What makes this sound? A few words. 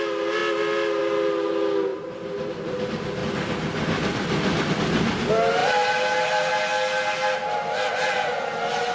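steam whistle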